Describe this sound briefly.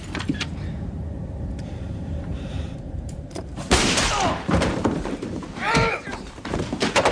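A scuffle.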